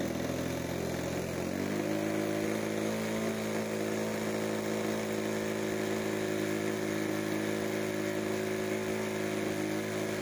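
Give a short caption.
Model aircraft engine and propeller of a large scale Macchi racer run on the ground while being run in and tuned.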